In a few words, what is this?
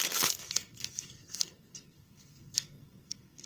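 card packet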